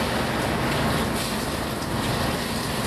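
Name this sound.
wind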